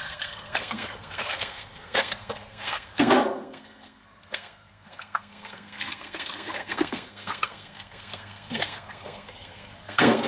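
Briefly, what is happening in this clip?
Broken stone slabs and bricks clattering and knocking as pieces of rubble are picked up and dropped.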